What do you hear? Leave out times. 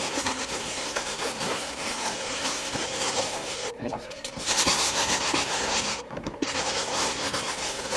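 Wet sanding block rubbed along the cut edge of a glass pane to smooth off its sharp edge. The strokes run continuously.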